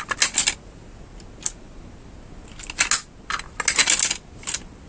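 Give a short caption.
Plastic clicking and clattering from a dragon lollipop-holder toy being handled: its jointed plastic arms swing and knock, and its hinged head is opened and snapped shut.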